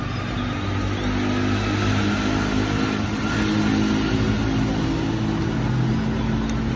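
Road traffic: a motor vehicle engine running with a steady low hum, and a faint whine that slowly rises in pitch.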